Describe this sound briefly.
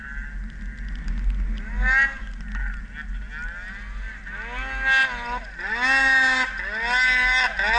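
Snowmobile two-stroke engine revving in repeated rising and falling surges as the sled works across a deep-powder slope.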